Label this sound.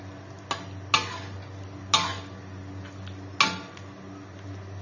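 spatula stirring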